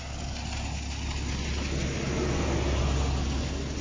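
Low engine rumble of a passing vehicle, swelling to its loudest about three seconds in and then fading.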